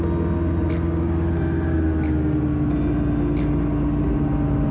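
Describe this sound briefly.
Light aircraft engine and propeller running steadily at cruise power, heard from inside the cockpit.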